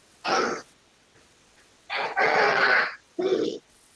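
A person's voice in short unworded bursts: a brief sound about half a second in, then a longer one with a wavering pitch from about two seconds in, breaking off near the end.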